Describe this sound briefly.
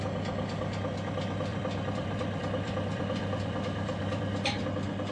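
An engine or motor running steadily: a low hum with fast, even ticking.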